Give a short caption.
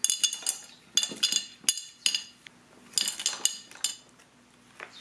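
Green ume plums and lumps of rock sugar dropped by hand into a glass storage jar, layered in turn for plum syrup. They clink and knock against the glass and each other in three runs of quick clinks, each clink ringing briefly in the jar.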